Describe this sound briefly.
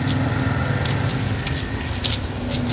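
A small motorbike engine running steadily, with scattered clicks and knocks over it.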